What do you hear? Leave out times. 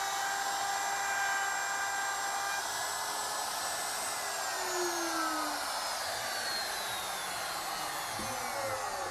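Handheld router running at full speed as it is pushed along the jig, cutting a flute into a turned wooden pedestal, with a steady high whine over the noise of the cut.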